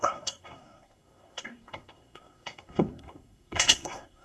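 Scattered metallic clinks and taps of steel nuts and bolts being handled and threaded on by hand, as the nuts are started on a gooseneck hitch's mounting bolts, with a couple of louder knocks about two and a half and three and a half seconds in.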